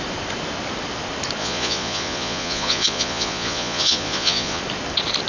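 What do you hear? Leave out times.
Ragdoll cat eating from a stainless steel bowl: sparse, irregular clicks and small crunches as it takes food against the metal.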